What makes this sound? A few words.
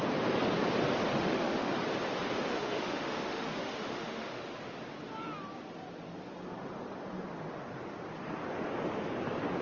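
ocean waves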